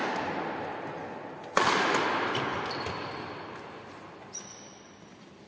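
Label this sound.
bang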